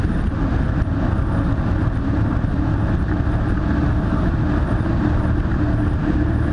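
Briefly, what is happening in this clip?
Jetboat engine running steadily at cruising speed with rushing water and wind, muffled, with a steady hum.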